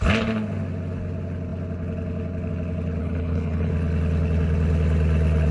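2017 Camaro SS's 6.2-litre LT1 V8 starting up with a brief rev flare about a third of half a second in, then settling into a steady idle through an NPP exhaust with a Borla X-pipe resonator delete. It grows slowly louder and stops abruptly near the end.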